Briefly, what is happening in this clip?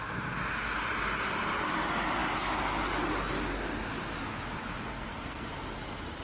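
Car engines and traffic.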